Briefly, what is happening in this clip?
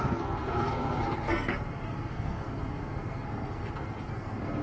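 Road traffic.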